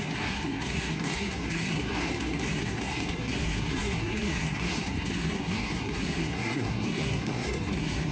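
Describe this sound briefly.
Stanko 7A420 vertical slotting machine running with its table moving on longitudinal power feed in reverse.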